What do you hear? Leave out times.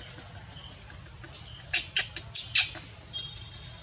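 Steady pulsing insect chorus.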